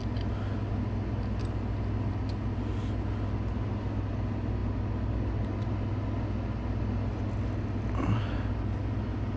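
Steady low hum, with a few faint clicks of hand tools on metal.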